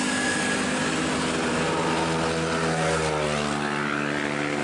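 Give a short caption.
Motor traffic: vehicle engines running and passing, over a steady background hum.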